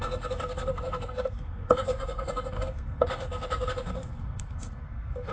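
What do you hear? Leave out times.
A metal coin scraping the coating off a scratch-off lottery ticket in quick back-and-forth strokes. The scraping comes in several short runs with brief pauses between them, and there are a few sharp clicks.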